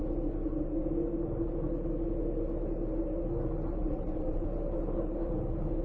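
Steady low drone: a rumble with a held tone a little above middle pitch and a constant deep hum beneath it, unchanging throughout.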